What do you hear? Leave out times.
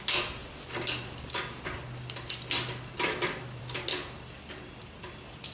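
Irregular metallic clanks and rattles from a bare steel-tube go-kart frame being dragged and manoeuvred.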